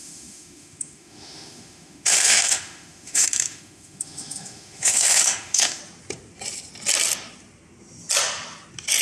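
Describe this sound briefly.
Loose metal screws clinking and rattling in a box as a hand rummages through them.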